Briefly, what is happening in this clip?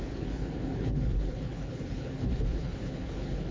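Car engine and tyre noise heard from inside the cabin as the car pulls away on a wet road.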